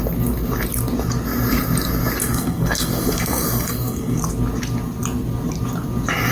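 A person chewing soft taro fudge, with small wet mouth clicks and smacks, then taking another bite near the end, over a low steady hum.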